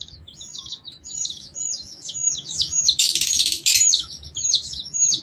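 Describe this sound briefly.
A brood of young chicks peeping continuously in short, high, falling chirps.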